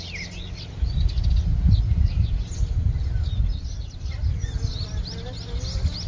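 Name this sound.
birds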